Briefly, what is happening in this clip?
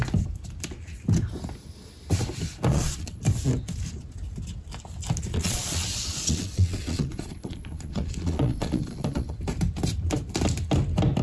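Hands working on a stripped car rear door: scattered knocks and clicks with rubbing as the inner door-handle assembly and wiring harness are handled against the sheet-metal inner skin.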